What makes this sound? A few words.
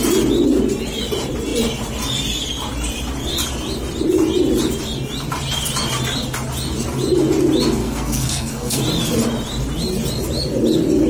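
pigeon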